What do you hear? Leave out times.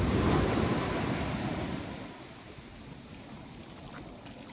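Small waves washing up a sandy shore, with wind buffeting the microphone.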